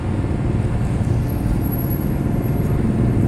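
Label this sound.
car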